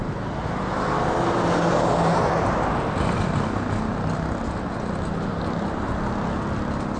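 Street traffic: a car passes, loudest about one and a half seconds in and then fading, over a steady low rumble of road noise.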